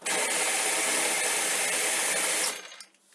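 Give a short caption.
Light metallic clicks and clinks as a cut-down hole saw and its drill-bit shaft are handled.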